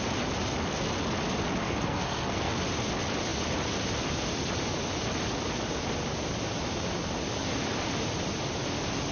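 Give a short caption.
Steady, loud wind rush over a motorcycle-mounted phone microphone at about 100 km/h, covering the bike's engine.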